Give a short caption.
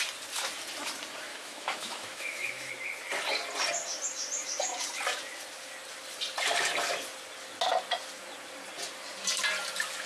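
Water splashing in a metal bowl as betel leaves are washed by hand, with water dripping and trickling off the leaves as they are lifted out.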